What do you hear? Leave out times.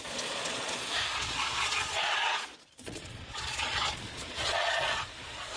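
Water spraying from a garden hose nozzle into the hull of a plastic boat, washing it out.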